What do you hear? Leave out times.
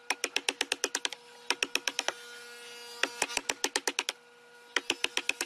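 Wide wood chisel being driven into a pine board to chop out a notch, in about nine quick bursts of sharp knocks, each burst a rapid run of strikes with short pauses between.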